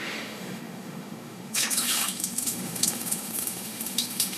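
A thin stream of liquid trickling and splashing into a urinal, starting about one and a half seconds in and getting a little louder near the end.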